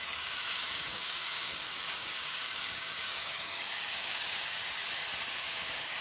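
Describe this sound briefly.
Angle grinder with a sanding disc running steadily against a wooden machete handle, shaping and smoothing the wood: a continuous hiss with a faint steady motor tone underneath.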